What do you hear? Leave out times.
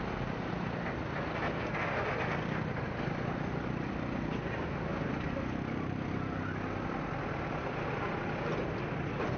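Motorcycle engine running amid surrounding road traffic of trucks and cars, the bike moving slowly in congestion.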